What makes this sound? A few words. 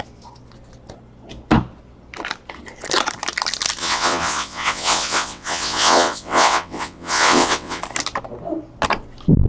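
foil wrapper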